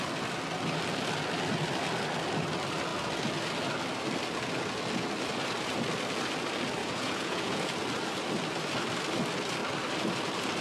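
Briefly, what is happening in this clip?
Heavy rain pelting a car's roof and windshield, heard from inside the cabin as a steady, dense hiss.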